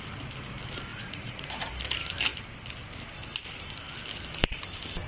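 Packing tape being peeled and torn off a cardboard parcel: irregular crackling and crinkling tears, with a sharp pop near the end followed by a brief loud burst.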